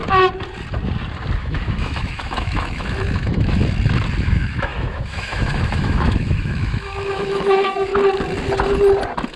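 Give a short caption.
Mountain bike riding over a rocky trail: steady wind rush on the microphone with tyre noise and knocks and rattles from the bike over the stones.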